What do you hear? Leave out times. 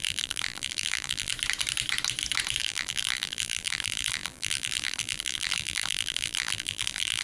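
Continuous fast typing on a Singa Kohaku mechanical keyboard with broken-in, stem-lubed Cherry Hyperglide Black linear switches, an aluminium plate, leaf-spring gasket mount and GMK ABS keycaps: a dense run of key clacks.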